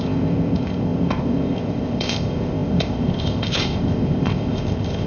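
Close-up eating sounds of a crab claw being bitten and its meat sucked out: a handful of short, sharp clicks and smacks scattered through, the loudest about three and a half seconds in, over a steady low hum.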